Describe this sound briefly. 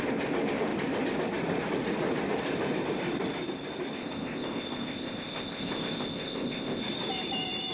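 Train rolling on the rails with a steady rumble.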